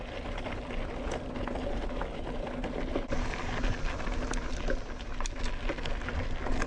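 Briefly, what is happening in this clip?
Mountain bike rolling over a dirt singletrack: tyre noise with a rapid mechanical rattle and many small clicks and knocks from the bike.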